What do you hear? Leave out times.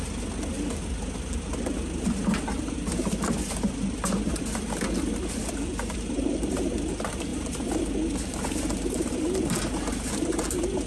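Many racing pigeons cooing together inside the crates of a pigeon transport trailer, a continuous overlapping murmur, with scattered small clicks and knocks from the metal crates.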